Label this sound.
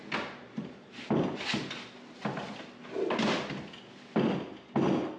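power drill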